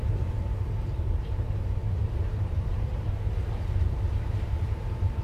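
Steady low rumble of the expedition ship MV Sea Venture's engines and machinery, heard from on deck as it cruises slowly, with a faint steady hum above it.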